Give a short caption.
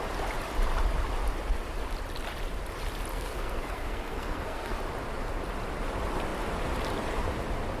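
Steady rushing, surging water noise, a sea ambience effect.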